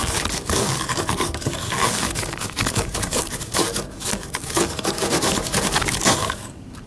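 Cardboard fin brush scraping and rustling as it is swept left and right through the gaps of a refrigerator condenser coil, with many small clicks as it catches on the wire; the scraping stops about six and a half seconds in.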